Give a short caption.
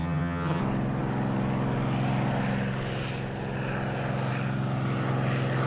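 Curtiss TP-40N Warhawk's Allison V-12 piston engine and propeller droning as the fighter flies low past.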